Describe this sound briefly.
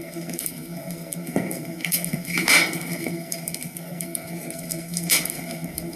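Wood fire crackling in a stove: irregular sharp pops and snaps, a few of them loud, over a faint steady hum.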